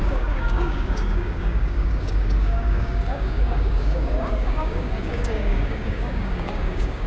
Cahors, Rue du President Wilson, College Gambetta.